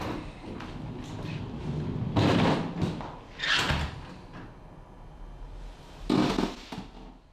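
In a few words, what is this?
door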